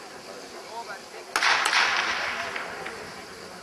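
Starting pistol fired to start a sprint race: a sharp crack about one and a half seconds in, a second crack about a third of a second later, then a fading wash of noise.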